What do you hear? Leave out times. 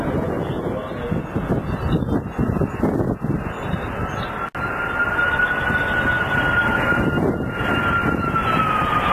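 Jet airliners landing. A Boeing 777's engines roar steadily as it touches down, and after a brief quieter dip a Boeing 747-400 freighter's engines come in.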